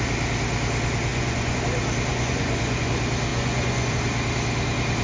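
Ferry boat's engine running with a steady low drone.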